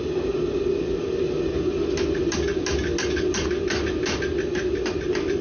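Hand hammer striking the red-hot jaws of box jaw tongs on an anvil, folding the jaw ears over a piece of flat stock. The blows start about two seconds in and come about three a second, over a steady low drone.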